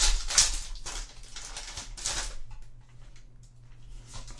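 Foil booster-pack wrapper crinkling as it is torn open and pulled off, loudest in the first second and again about two seconds in, then softer rustling of the trading cards as they are slid out and handled.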